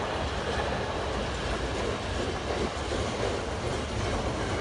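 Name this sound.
freight train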